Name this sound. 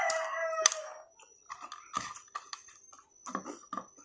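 rooster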